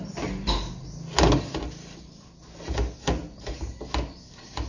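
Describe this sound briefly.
Wire whisk beating thick butterscotch brownie batter in a mixing bowl: irregular knocks and clinks of the whisk against the bowl, with scraping between them.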